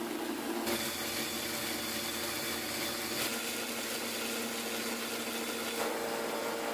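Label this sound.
machine motor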